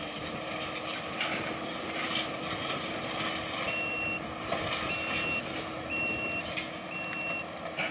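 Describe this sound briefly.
Compact track loader's diesel engine running steadily on a demolition site.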